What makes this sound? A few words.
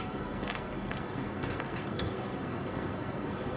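cutlery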